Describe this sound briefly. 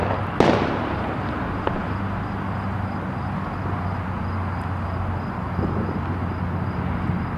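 Scattered fireworks bangs.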